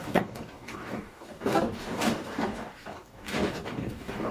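Plywood boards and a plastic folding table being shifted about against wooden shed walls, with a handful of irregular knocks and scrapes.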